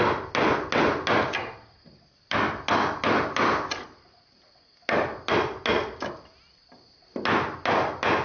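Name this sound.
mallet and chisel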